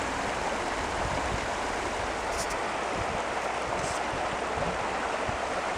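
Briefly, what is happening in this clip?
Mountain stream rushing over and around rocks: a steady, even sound of flowing water.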